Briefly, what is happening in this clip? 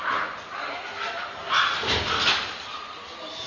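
Small poodle giving a few short barks and whines while being led on a leash, with a woman's voice now and then.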